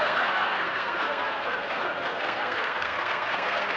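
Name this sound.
audience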